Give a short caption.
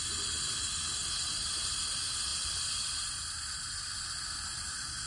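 Garden-hose spray nozzle shooting a stream of water into a foam cannon bottle of car soap, the soap foaming up.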